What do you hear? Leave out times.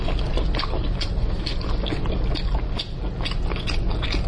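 Close-miked wet chewing and lip-smacking of spicy braised pork elbow, a steady run of short, sharp smacks.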